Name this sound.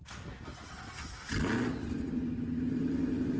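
car engine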